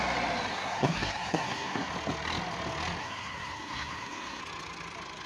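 Diesel farm tractor engine labouring under a heavy load in deep sand, then easing off about half a second in and running on more quietly. A few sharp knocks come between about a half and two seconds in.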